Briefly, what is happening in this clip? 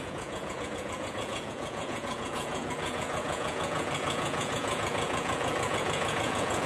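Diesel tractor engine running with a fast, even knocking beat, growing gradually louder.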